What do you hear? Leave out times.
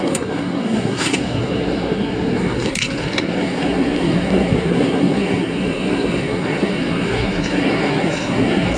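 Steady wind and sea-water noise.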